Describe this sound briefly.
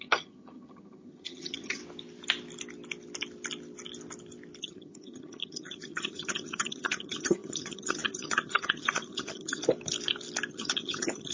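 Shiba Inu chewing and crunching food in quick, wet bites. It goes in two long spells.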